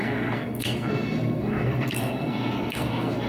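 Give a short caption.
Wet chewing of ketchup-dipped french fries, with about five sharp mouth smacks and clicks scattered through it.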